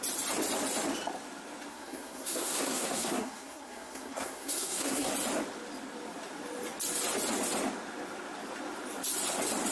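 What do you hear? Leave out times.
Corrugated paperboard partition machine running.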